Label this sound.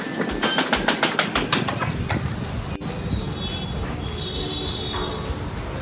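metal clanking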